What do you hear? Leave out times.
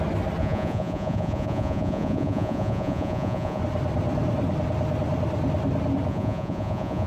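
A small Baguley-Drewry diesel locomotive's engine running steadily, recorded close up.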